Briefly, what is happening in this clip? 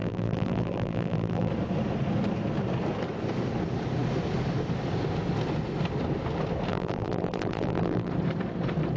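Automatic car wash heard from inside the car: water jets and cloth brushes working over the windshield and body make a steady heavy rush over a low rumble.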